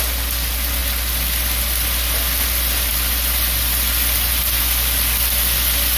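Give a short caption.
Braising sauce simmering around filefish fillets in a nonstick frying pan over a gas burner: a steady low rumble under a fine hiss.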